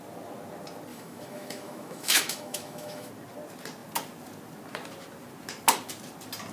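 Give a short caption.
A few sharp crinkles and taps as a cat bats a small crumpled ball around on a carpet.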